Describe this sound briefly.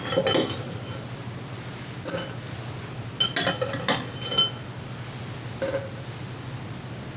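A metal spoon clinking against ceramic bowls as dried black beans are scooped from one bowl and tipped into the other.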